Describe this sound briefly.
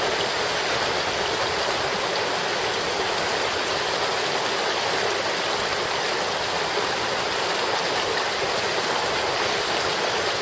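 Steady rush of a mountain creek flowing over rocks.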